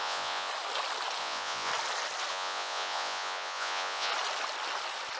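Shallow river riffle rushing over rocks, a steady, even rush of water.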